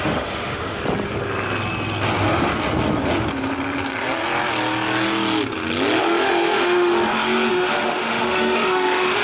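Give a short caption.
Monster truck's engine revving hard.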